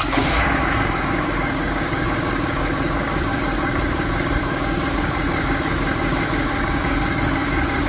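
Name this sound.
truck engine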